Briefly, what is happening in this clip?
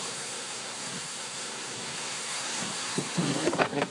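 Thunder rumbling over steady rain during a thunderstorm.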